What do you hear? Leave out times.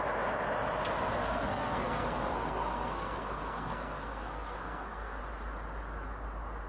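Freight train led by several Union Pacific diesel-electric locomotives approaching and passing.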